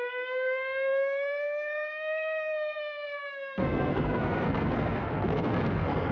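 Air-raid siren wailing, its pitch rising slowly and then starting to fall. About three and a half seconds in, a loud bomb explosion breaks in suddenly, and its rumble carries on over the fading siren.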